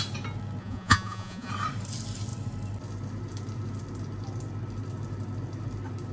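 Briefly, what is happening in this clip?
Quesadilla frying in a non-stick frying pan.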